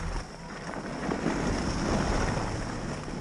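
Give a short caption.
Wind buffeting the microphone of a camera carried downhill on skis.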